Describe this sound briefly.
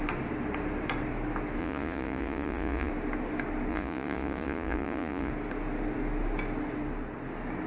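Gram-flour batter being stirred in a bowl.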